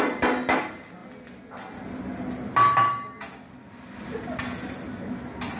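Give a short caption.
Metal hibachi spatulas clacking and tapping on a steel teppanyaki griddle as the chef chops and turns fried rice, in quick irregular knocks.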